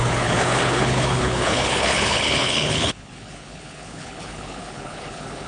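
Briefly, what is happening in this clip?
Heavy Isuzu diesel trucks passing close by on a steep bend, their engines running under load.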